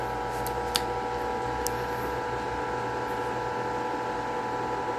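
Steady electrical hum, with two or three faint clicks about one and two seconds in.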